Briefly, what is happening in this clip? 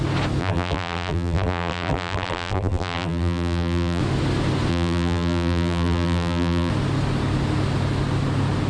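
Mercury outboard motor running steadily as the boat cruises under way.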